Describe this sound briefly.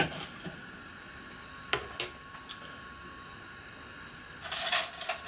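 Small metal pieces being handled and set down on a metal lathe's carriage.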